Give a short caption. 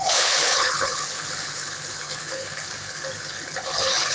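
Chopped green bell pepper tipped into hot oil in a pan: a loud sizzle as it hits the oil, settling into steady frying.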